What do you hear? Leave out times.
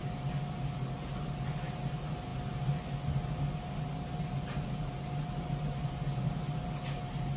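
Steady low mechanical hum with a faint constant tone, over light workshop handling noises.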